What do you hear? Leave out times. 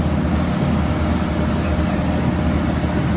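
Junjin truck-mounted concrete boom pump running steadily, its diesel engine drone carrying a steady higher whine.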